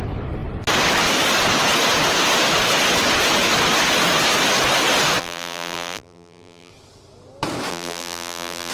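BM-21 Grad multiple rocket launchers firing a salvo of 122 mm rockets: a loud, continuous rushing roar as the rockets leave the tubes in quick succession. It cuts off abruptly about five and a half seconds in. After a brief quieter gap, a softer steady rushing noise follows.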